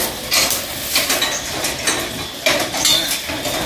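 A few sharp metallic clinks and knocks, irregularly spaced, from a tree climber's harness hardware and ladder as he shifts and climbs.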